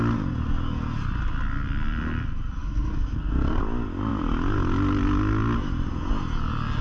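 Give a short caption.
Husqvarna FC450 single-cylinder four-stroke motocross engine ridden hard around a dirt track, revving up and dropping back again and again as the rider works the throttle and gears.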